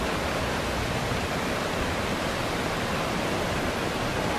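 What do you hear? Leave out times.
Steady rushing of a muddy flash-flood torrent pouring down a city street.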